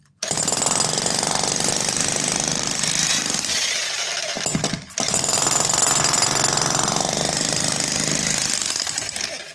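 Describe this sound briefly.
Corded electric demolition hammer breaking up a concrete slab, its chisel bit pounding into the concrete in a fast, continuous rattle. It stops briefly a few times when the trigger is let go.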